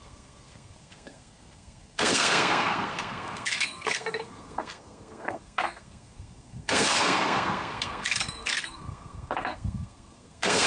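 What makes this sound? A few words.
rifle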